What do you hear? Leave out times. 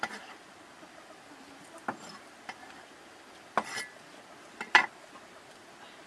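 A handful of light, scattered knocks and clicks from a cleaver and a wooden chopping board being handled.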